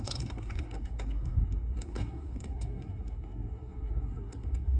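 Small irregular clicks and scrapes of a small tool and fingers working at a plastic retaining ring and gear on a cassette deck's tape transport mechanism, prying the ring off its shaft.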